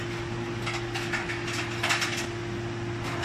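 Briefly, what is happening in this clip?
A 200-ton hydraulic scrap metal baler at work: its hydraulic power pack hums steadily, with sharp metal clanks as the lid closes on the scrap.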